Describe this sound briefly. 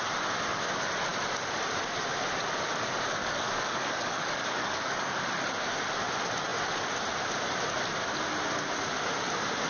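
Heavy rain pouring down on a flooded street and lawn: a steady, even hiss of rainfall.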